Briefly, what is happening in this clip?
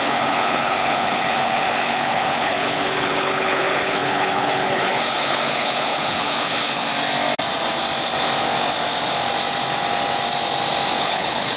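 Air compressor running steadily with a hum of several tones.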